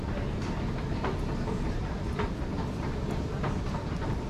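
Steady low rumble with irregular sharp clicks and clacks running through it.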